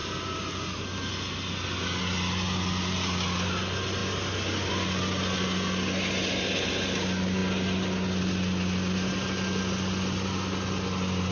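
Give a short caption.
Kubota rice combine harvester's diesel engine running steadily with a deep, even hum.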